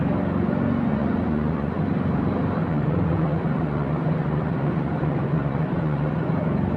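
Diesel engine of a truck-mounted concrete boom pump running steadily as it pumps concrete, a continuous low drone.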